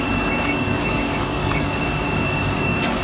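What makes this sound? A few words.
CNC machine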